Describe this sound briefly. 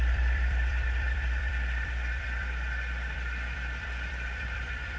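Steady machine hum and low rumble of an aquarium tank's water circulation and aeration, heard through an underwater camera.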